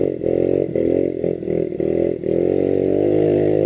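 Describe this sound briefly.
Motorcycle engine running on an off-road climb, rising and falling with the throttle.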